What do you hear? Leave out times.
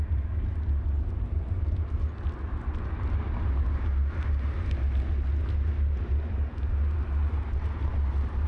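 Wind rumbling on an action camera's microphone while riding a bicycle: a loud, steady low rumble.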